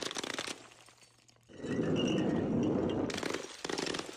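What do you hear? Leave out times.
Glass jars and bottles of paint shattering on tile paving, the glass breaking and shards scattering and clinking. There are two long crashes.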